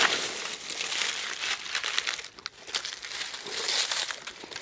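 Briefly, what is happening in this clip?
Dry fallen leaves crunching and rustling underfoot.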